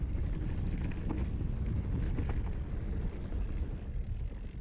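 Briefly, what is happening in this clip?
Mountain bike riding fast down a dry, rocky dirt trail: wind buffeting the camera microphone over tyre rumble and the rattle of the bike.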